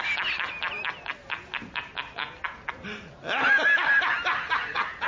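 A man's high-pitched laugh from a meme film clip: a squealing start, then a run of rapid cackles about six a second, then another squealing burst about three seconds in.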